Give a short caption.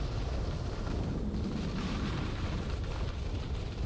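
Wind rumbling against the camera microphone of a skier moving downhill. Through it, skis hiss and scrape over groomed snow, swelling and fading with the turns.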